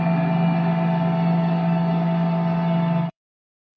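A loud, sustained ambient drone of several steady held tones closing a post-black-metal track. It cuts off suddenly a little over three seconds in.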